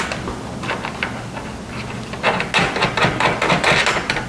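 Small clicks and taps of handling as a hand works up under a fibreglass rear spoiler, feeling for the small serrated nuts on its mounting studs. A few scattered clicks, then a quick run of clicks about halfway through.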